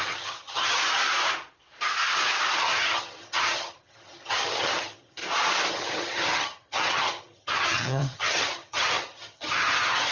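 Trowel scraping over freshly poured wet concrete while smoothing it, in repeated strokes of under a second each, roughly one a second with short gaps between.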